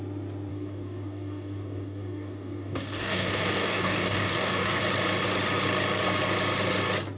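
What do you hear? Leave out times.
Industrial sewing machine stitching a straight trouser-leg seam in runs.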